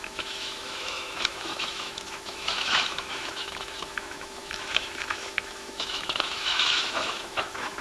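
Steady hiss with a faint steady hum, and scattered light ticks and scratches.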